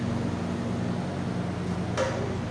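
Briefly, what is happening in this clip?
Steady low mechanical hum of kitchen equipment.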